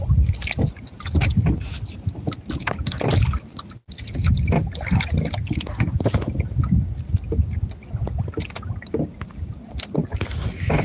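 Water sloshing and lapping against a small fishing boat, with irregular knocks and bumps.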